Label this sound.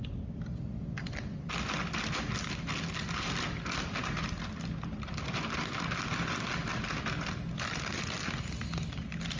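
plastic bag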